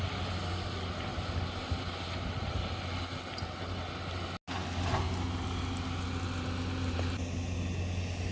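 Hyundai hydraulic excavator's diesel engine running steadily as a low drone, with a brief dropout about halfway through.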